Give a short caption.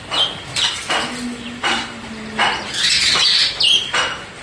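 Sparrows chirping.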